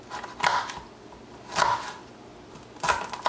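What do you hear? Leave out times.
Kitchen knife slicing vegetables on a plastic cutting board.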